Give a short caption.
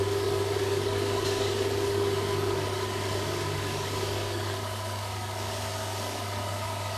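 Wood lathe running with a steady motor hum while a skew chisel cuts beads into a spinning wooden spindle, the scraping hiss of the cuts coming and going.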